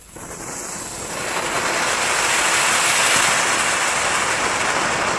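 Nico Summer Fountain, a small category F1 ground-fountain firework, catching about half a second in and building within another second to a steady hiss of spraying sparks. A few faint ticks come just before it catches.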